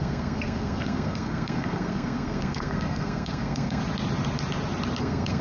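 A female Black-backed Woodpecker flaking bark off a dying spruce: faint, sharp taps and clicks at irregular intervals as her bill strikes and pries at the bark.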